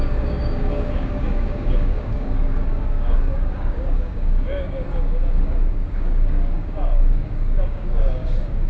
Station exit, Zoom H4n + Soundman OKM II
Miaoli County, Taiwan